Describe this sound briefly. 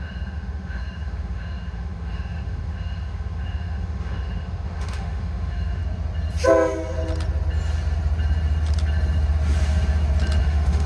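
Canadian National GE Evolution-series diesel locomotives (an ES44DC and an ES44AC) pulling a freight train slowly past.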